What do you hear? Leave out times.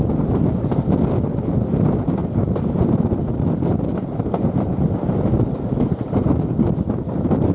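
Steady rumble of a heritage railway carriage running along the track, heard at an open window, with wind buffeting the microphone and scattered short knocks from the running gear.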